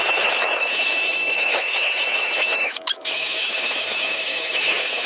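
Cordless drill spinning a wire brush wheel against a bolt's threads to scrub them clean, running steadily with a constant high whine, played back sped up. It cuts out briefly about three seconds in, runs again, and stops at the end.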